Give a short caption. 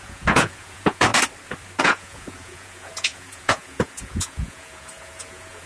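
Cut MDF pieces being handled and set down on a wooden workbench: a run of sharp knocks and clacks.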